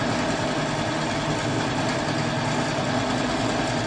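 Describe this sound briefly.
Multi-needle embroidery machine running steadily while it sews a placement stitch outline onto tearaway stabilizer.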